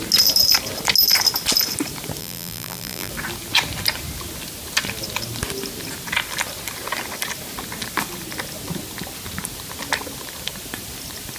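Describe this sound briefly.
Puppy suckling milk from a feeding bottle: a steady run of small, irregular wet clicks and smacks at the nipple.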